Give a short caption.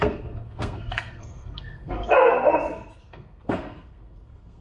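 Scattered clicks, knocks and scrapes of hands and tools working on parts in a pickup's engine bay as a part is taken off.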